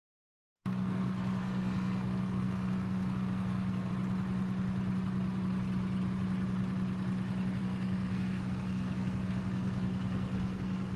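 Diesel generator engine running steadily on diesel alone, a constant drone with a strong low hum. It cuts in abruptly out of silence about half a second in.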